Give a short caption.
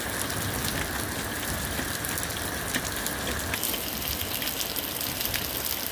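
Steady rain of a night thunderstorm falling.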